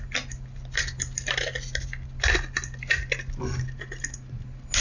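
Light, irregular clicks and taps of 3D-printed plastic mouse parts being handled as the thumb module is slid into the housing, with a sharper click near the end.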